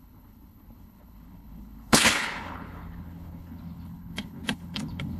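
A single rifle shot about two seconds in, with a long fading echo, then about five sharp clicks in quick succession near the end.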